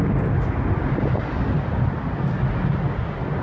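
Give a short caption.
Steady low rumble of open-air airport ambience.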